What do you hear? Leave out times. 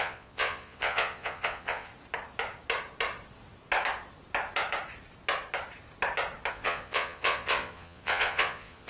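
Chalk writing on a chalkboard.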